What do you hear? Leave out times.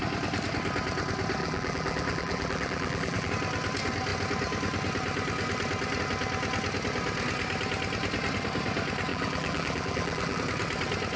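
Single-cylinder diesel engine of a two-wheel walking tractor running steadily under way, with a fast chugging beat.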